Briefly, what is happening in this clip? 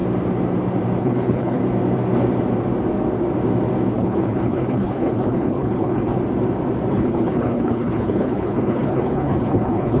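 Steady road and engine noise heard from inside a moving car.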